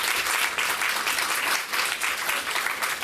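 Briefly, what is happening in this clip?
An audience applauding: many hands clapping together in a dense, even patter.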